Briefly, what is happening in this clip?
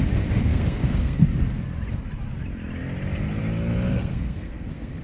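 Motorcycle engine running while riding along a street.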